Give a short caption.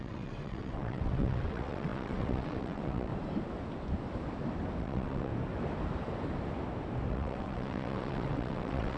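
Choppy sea and surf washing and breaking against chalk cliffs and into a sea cave around a kayak, with wind buffeting the microphone.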